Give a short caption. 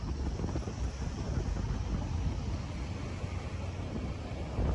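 Wind buffeting the microphone.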